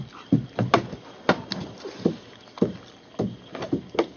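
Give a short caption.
Three-week-old German Shepherd puppies whimpering.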